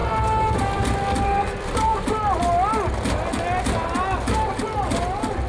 新莊棒球場, New Taipei City, Taiwan - Baseball field
15 November, ~20:00